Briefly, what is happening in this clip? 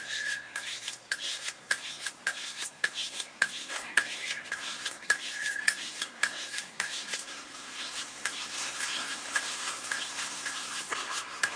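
Hands rolling and pressing rice-flour dough on wooden boards, with many small irregular clicks and taps of fingers and bangles against the wood.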